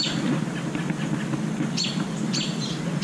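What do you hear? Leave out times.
A bird calling over and over.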